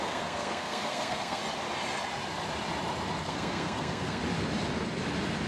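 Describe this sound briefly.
Indian Railways electric locomotive sounding its horn as it passes at speed.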